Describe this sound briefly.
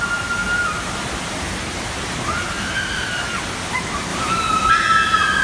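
Water rushing steadily down a large funnel water slide, with high-pitched screams from riders rising over it a few times.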